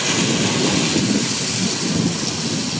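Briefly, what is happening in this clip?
Tractor running steadily as it tows a gang mower cutting grass: a continuous mechanical noise.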